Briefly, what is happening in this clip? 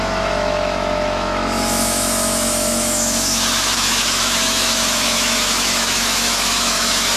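Small air compressor running steadily, with the hiss of a drywall texture hopper gun spraying mud onto a ceiling.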